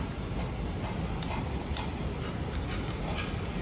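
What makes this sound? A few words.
toggle switch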